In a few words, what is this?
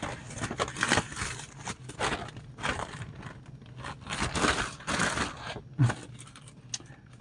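plastic bag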